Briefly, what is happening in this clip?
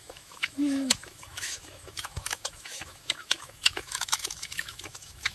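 A person chewing roasted pork with open-mouth smacking: a string of quick, wet clicks.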